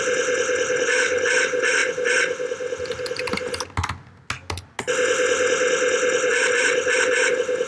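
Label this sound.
floppy drive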